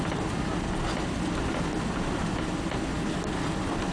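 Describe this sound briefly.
Cabin noise of a Boeing 777-300 on its landing rollout: a steady low rumble from the wheels on the runway and the engines, with frequent small clicks and rattles from the cabin, easing slightly as the jet slows.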